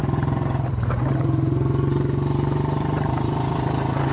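Royal Enfield Classic 350's single-cylinder engine running under way on a rough road, its pitch stepping up slightly about a second in and then holding steady.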